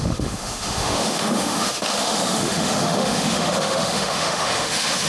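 Plastic sled hissing and scraping as it slides fast over snow, growing louder about a second in, with a few sharp knocks along the way; the sound cuts off abruptly at the end.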